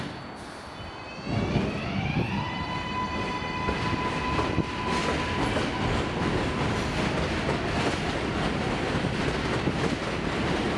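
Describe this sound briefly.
R142A subway train pulling out of the station.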